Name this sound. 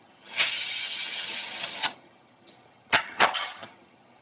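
drill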